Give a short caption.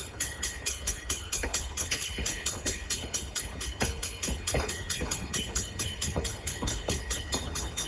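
Passenger coaches of a steam excursion train rolling past at a grade crossing, a steady rumble with the wheels clacking over rail joints.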